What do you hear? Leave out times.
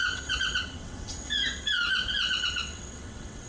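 Yellow-throated (chestnut-mandibled) toucan calling over and over.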